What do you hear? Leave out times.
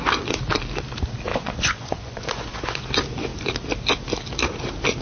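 Close-miked biting and chewing of an iced Krispy Kreme donut: many small, irregular mouth clicks and crackles as the soft dough and icing are bitten and chewed.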